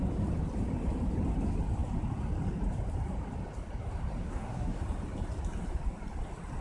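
Thunderstorm: a deep, steady rumble with the hiss of heavy rain, slowly dying away over several seconds.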